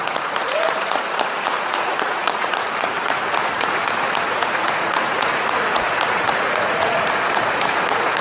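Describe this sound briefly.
A large audience applauding steadily and at length, with the dense clatter of many hands clapping and no break.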